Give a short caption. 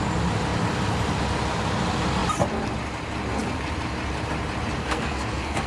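A city bus's engine running steadily close by, a dense low rumble.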